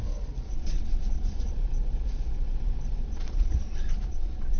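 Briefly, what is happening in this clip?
Motorhome engine pulling the vehicle along at low speed, with a strong low rumble.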